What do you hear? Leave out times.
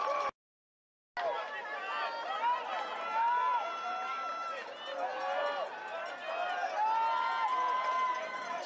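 Many spectators' voices talking and calling out at once, overlapping into crowd chatter.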